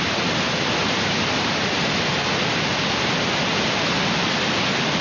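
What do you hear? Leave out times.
Waterfall: a river rushing in whitewater cascades over granite ledges, a steady, even rushing noise.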